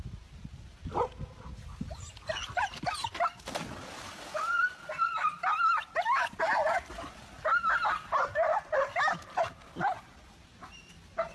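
Dogs yipping and whining excitedly in quick runs of short, high, bending calls, which thin out near the end.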